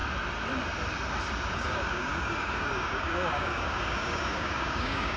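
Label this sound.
jet engine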